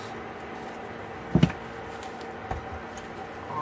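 A ceramic rolling pin rolls out corn tortilla dough on a plastic-wrapped wooden cutting board. There is one sharp knock about one and a half seconds in and a lighter one near three seconds, over the steady hum of a window air conditioner.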